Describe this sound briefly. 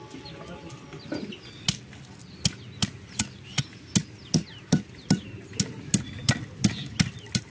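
Stone pestle pounding fresh ginger root on a carved stone grinding slab.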